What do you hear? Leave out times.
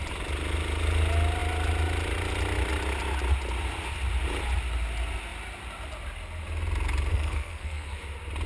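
Go-kart motor heard from the onboard camera through a lap, its pitch rising and falling again and again as the kart speeds up and slows, over a heavy low rumble.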